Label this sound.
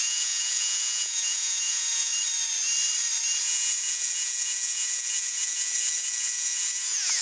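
angle grinder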